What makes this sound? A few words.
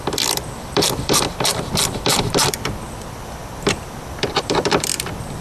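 hand tools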